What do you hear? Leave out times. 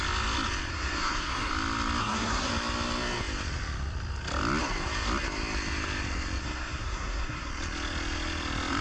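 Motocross dirt bike engine being ridden hard, its pitch rising and falling over and over as the throttle opens and closes through the track's straights and corners.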